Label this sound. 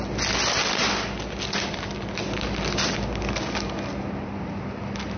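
plastic bag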